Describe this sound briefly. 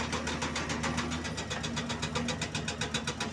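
Diesel engines of a Caterpillar bulldozer and excavators running steadily under work.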